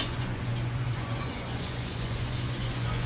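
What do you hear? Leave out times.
Metal spatula scraping and clanking against a carbon-steel wok as pad thai noodles are stir-fried, with steady sizzling of oil.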